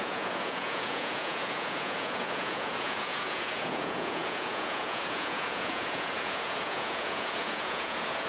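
Steady din of a car assembly line: an even, dense hiss and rumble of plant machinery, with a few faint clanks.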